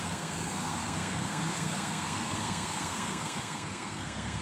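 Steady street noise of traffic on rain-wet roads: an even hiss with a low engine hum underneath.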